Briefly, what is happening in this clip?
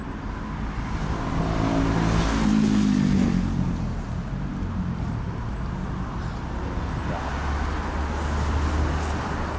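City street traffic.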